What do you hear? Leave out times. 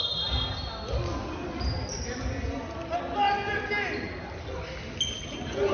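Indoor basketball game: a basketball bouncing on a hardwood gym floor, with players' voices calling out, all echoing in the large hall.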